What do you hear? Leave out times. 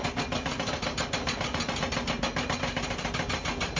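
Excavator-mounted Olimpa hydraulic rock breakers hammering stone in a rapid, steady stream of blows, with the excavators' diesel engines running underneath.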